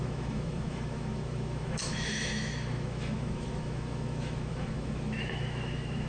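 Steady low hum of a quiet room, with one short, sharp breath in through the nose about one and a half seconds in.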